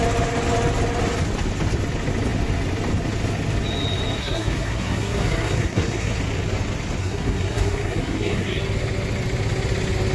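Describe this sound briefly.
Auto-rickshaw engine running as it drives along a town street, heard from inside the open passenger cab.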